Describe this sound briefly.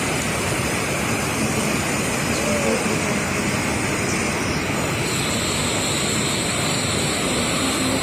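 Waterfall pouring down a steep rocky chute: a loud, steady rush of white water.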